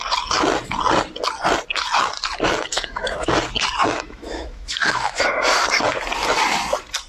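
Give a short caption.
Close-miked eating sounds: a person biting into and chewing a soft pink dessert coated in green powder.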